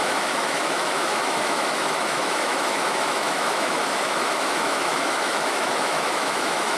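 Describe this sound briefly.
Flowing stream water rushing steadily, an even unbroken noise.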